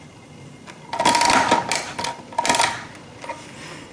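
Multifix E1R oscillating-segment mechanical calculator clicking and clattering in two bursts as its mechanism is worked by hand: the first about a second in, lasting nearly a second, the second shorter.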